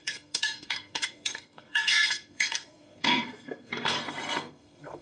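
A metal spoon tapping and scraping against a plastic tray and a ceramic bowl, a quick run of sharp clicks, then two longer scraping sounds about three and four seconds in.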